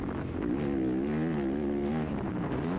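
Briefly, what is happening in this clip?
Yamaha YZ250F's single-cylinder four-stroke engine revving up and backing off again and again as the motocross bike is ridden hard.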